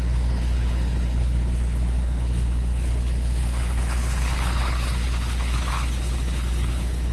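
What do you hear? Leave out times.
Steady drone of fire-apparatus engines running at a house fire.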